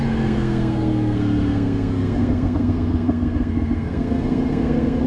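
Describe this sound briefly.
2022 Yamaha R1's crossplane inline-four running through a raw SC-Project exhaust under way, its revs climbing and falling again and again as the bike accelerates and slows.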